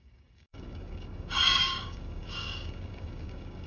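A woman breathing out heavily twice, a long loud gasping breath and then a shorter one, over a steady low car-cabin rumble. She is short of breath after wearing a face mask.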